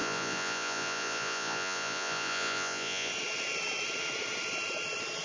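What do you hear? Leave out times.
18 V cordless drill driving a boat propeller at full speed: a steady high electric-motor whine over the churning splash of the propeller in the water.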